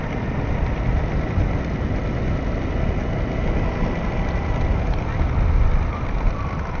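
Motorcycle running steadily at riding speed along a road: a continuous low rumble with road and engine noise.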